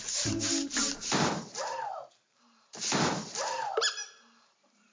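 Hand air pumps being worked to inflate plastic pool floats: quick pumping strokes, then two strong strokes of rushing air, each ending in a rising-then-falling squeak.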